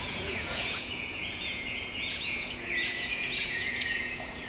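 Chicks peeping softly: many short, high chirps overlapping for several seconds.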